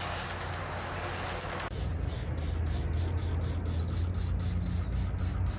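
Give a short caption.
A hand-pump pressure sprayer hisses as it rinses water over a foamed alloy wheel.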